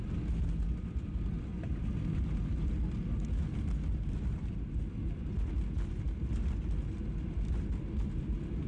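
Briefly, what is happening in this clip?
Jet airliner cabin noise through landing.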